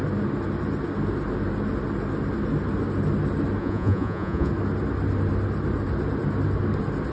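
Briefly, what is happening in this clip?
Steady low hum and hiss of background noise, even throughout.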